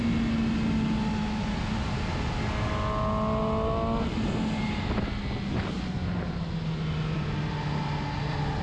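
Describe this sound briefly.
Suzuki GSX-S750's inline-four engine running at road speed, with wind rush over the bike.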